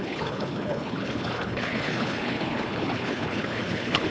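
Water in a lazy river sloshing and rushing around a camera carried along in the current: a steady splashy hiss with small ticks and one sharp click about four seconds in.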